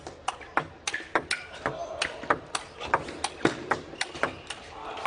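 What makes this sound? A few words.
table tennis ball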